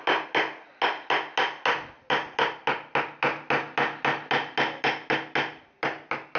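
Wooden mallet striking a carving chisel to cut a flower outline into a wooden block: a steady run of sharp taps, about three a second, with a few short pauses.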